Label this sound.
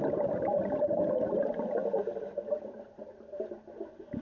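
scuba bubbles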